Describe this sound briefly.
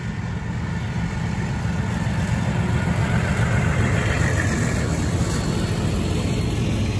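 Diesel locomotive hauling a scrap freight train.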